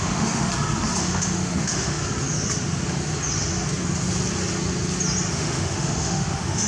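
Steady low background rumble with short high-pitched chirps every second or so and a few faint clicks.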